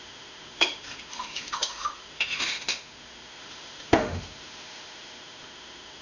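Glass wine bottle and drinking glass clinking and knocking as wine is poured, then a heavier thud about four seconds in as the bottle is set down on a wooden cutting board.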